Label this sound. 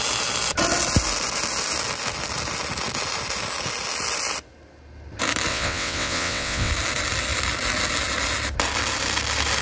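welder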